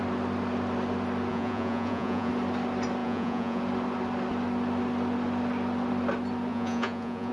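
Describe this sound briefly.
Steady droning hum of foundry machinery.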